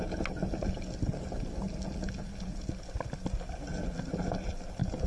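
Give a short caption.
Underwater sound picked up by a diver's camera.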